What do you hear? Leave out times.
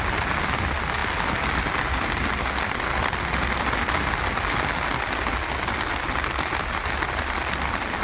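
Steady rain falling on garden plants and beds, an even hiss.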